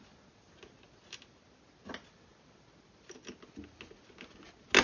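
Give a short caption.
Scattered small clicks and taps of plastic and circuit-board parts being handled and pressed together as a Sharp PC-1251 pocket computer is reassembled.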